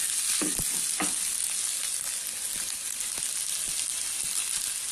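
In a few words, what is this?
frying pan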